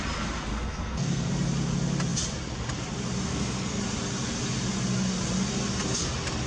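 Heavy diesel engine running steadily, its note changing about a second in, with a couple of short high hisses.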